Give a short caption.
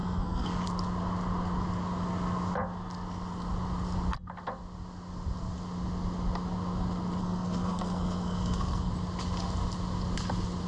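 An engine running steadily at one pitch over low rumbling noise.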